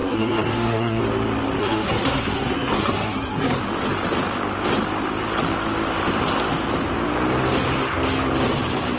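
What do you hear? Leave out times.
Airboat under way.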